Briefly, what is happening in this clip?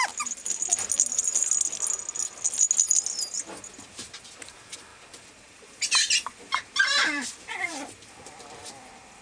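Mame shiba puppy whining and yelping in bouts of high, wavering calls.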